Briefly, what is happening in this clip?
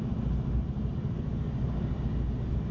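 Steady low rumble of a diesel light rail railcar (NJ Transit River Line Stadler GTW) under way, heard from inside the passenger cabin: an even engine drone with running noise.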